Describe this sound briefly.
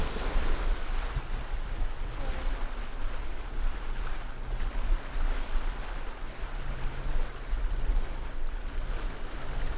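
A boat's diesel engine running steadily with a low hum.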